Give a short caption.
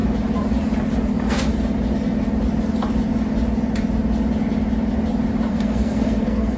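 Steady low hum of a kitchen appliance, with a few faint light taps as frozen curly fries are laid onto a casserole in a baking dish.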